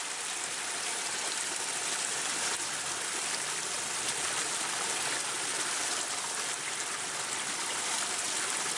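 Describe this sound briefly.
Small forest creek rushing and splashing over rocks in a little cascade: a steady, loud water noise.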